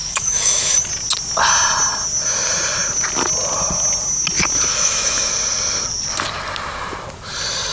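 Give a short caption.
Hands handling and tearing apart a boiled whole chicken, with sharp clicks and wet rustling.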